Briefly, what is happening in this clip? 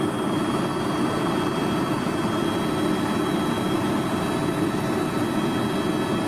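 Steady turbine and rotor noise of an Airbus helicopter in cruise, heard from inside the cabin, with faint high whines over it.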